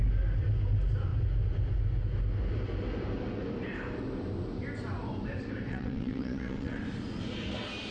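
Deep rumble of a solid rocket booster firing, played loud through a hall's sound system, easing off after about three seconds. A rushing hiss rises near the end.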